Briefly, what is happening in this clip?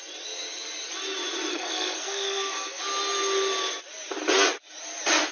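A 20V cordless drill running under load into the edge of melamine-faced chipboard.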